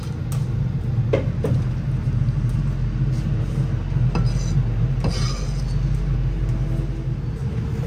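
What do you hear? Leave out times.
Heavy cleaver chopping onion on a wooden board: a few single knocks.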